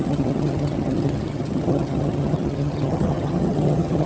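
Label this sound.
thunder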